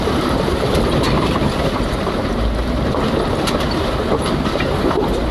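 Jeep Wrangler driving off-road: a low engine rumble under a steady rattling noise, with scattered clicks and knocks, one sharp knock a little after the start and another near the end.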